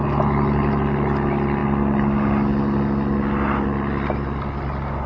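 A steady, low engine hum at an even pitch, easing slightly near the end.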